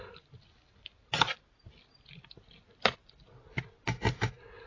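Sharp clicks and short scrapes from a pan of menemen cooking over a wood fire: one about one and a half seconds in, another around three seconds, then a quick run of three near the end.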